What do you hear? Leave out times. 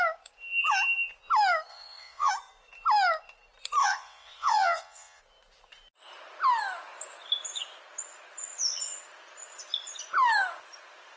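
Resplendent quetzal singing.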